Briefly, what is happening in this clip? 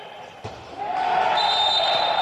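Handball game sound in an echoing sports hall: the ball bouncing on the court floor, with players shouting and calling out in several loud spells.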